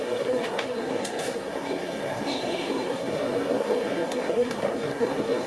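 A steady droning background din with no clear rhythm, with a few light clicks and clinks from hands filling samosa pastry cones from a steel kadai.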